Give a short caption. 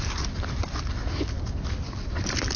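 Wind rumbling on a body-mounted camera's microphone, with scattered clicks and rustles of gloves, leash and feet in the snow.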